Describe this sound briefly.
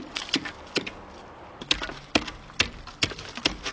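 Long-handled tool chipping ice off wooden porch steps.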